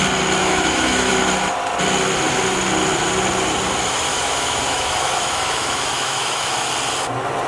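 Metal lathe running steadily while the cutting tool faces a metal block held on the chuck's outside jaws, with a brief break about one and a half seconds in.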